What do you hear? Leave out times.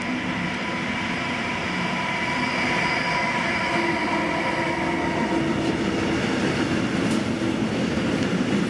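Freight train of tank containers and swap-body wagons passing close at speed.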